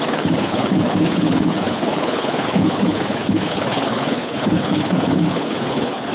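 Loud outdoor street noise over a crowded avenue: a steady rushing hiss with irregular low rumbling bursts.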